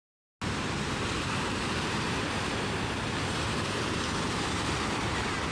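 Sea surf washing on the shore, a steady rush with wind buffeting the microphone. It cuts in abruptly about half a second in, after a moment of dead silence.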